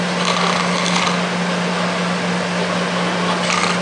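Steady low electrical hum over an even hiss, with faint brief sounds about half a second in and again near the end.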